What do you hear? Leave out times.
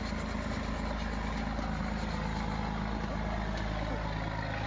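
A hacksaw rasping back and forth through the hard shell of a giant lobster's claw, over a steady low engine hum.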